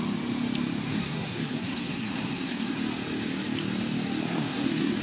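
An engine running steadily off camera, a continuous low pitched drone, with a thin steady high whine and a few faint ticks over it.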